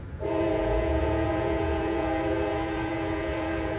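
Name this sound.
train horn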